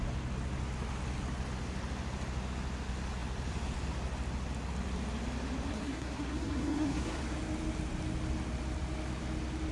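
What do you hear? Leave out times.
Low, steady engine hum of a passing wooden replica galleon tour ship.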